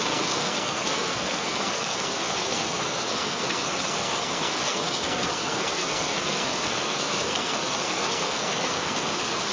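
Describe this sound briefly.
Steady, even hiss with a fine patter like rain, unchanged throughout.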